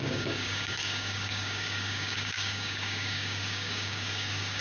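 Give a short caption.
Handling noises from a plastic RC toy excavator being picked up and turned over.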